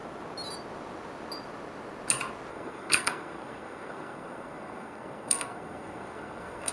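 Clicky Gateron Blue mechanical key switches being pressed: a handful of sharp, separate clicks, some in quick pairs, with a fast cluster of three near the end.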